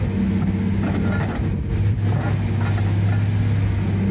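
Excavator-mounted hydraulic breaker hammering reinforced concrete, a continuous run of rapid blows over the excavator's engine.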